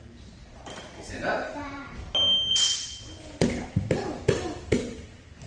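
Children grappling on a padded judo mat: several sharp thumps and slaps of bodies and feet on the mat in the second half. Before them, about two and a half seconds in, comes a short, steady high-pitched signal tone.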